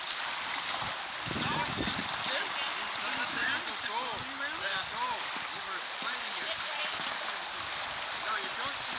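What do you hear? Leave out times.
Shallow, fast river water rushing over a riffle.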